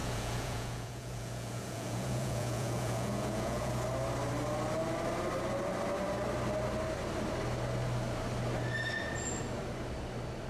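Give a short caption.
Diesel work locomotive hauling R188 subway cars slowly through an underground station, its engine giving a steady low drone.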